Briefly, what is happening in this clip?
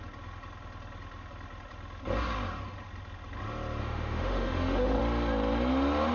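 BMW F800's parallel-twin engine idling.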